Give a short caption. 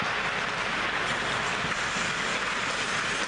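Steady rushing noise of play on an indoor hockey rink, with skates scraping the ice.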